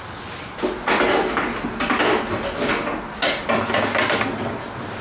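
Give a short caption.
Plated metal drawer pulls, screws and a screwdriver clinking, knocking and scraping as they are handled and set down on wood: many irregular sharp clicks and clatters.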